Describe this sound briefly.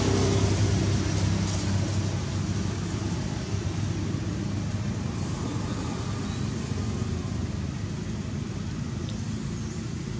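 A motor vehicle passing.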